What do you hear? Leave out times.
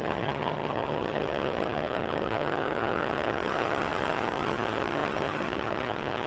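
A long CN mixed freight train's cars rolling past, their steel wheels running on the rails in a steady, unbroken rolling noise.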